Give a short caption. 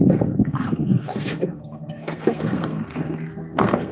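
Water splashing against a small boat's hull as a hooked tuna thrashes at the surface on a handline, with several sharp knocks.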